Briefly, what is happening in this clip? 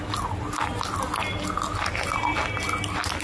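Close-up chewing of a crunchy red dry bar held right up to a lavalier microphone.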